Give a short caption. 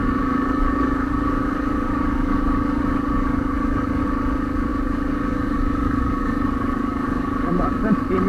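Suzuki DR650 single-cylinder engine running at a steady pace while the bike is ridden, a constant even drone.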